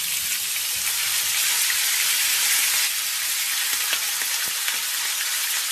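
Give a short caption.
Cubed beef liver frying in hot oil in a non-stick pan over high heat.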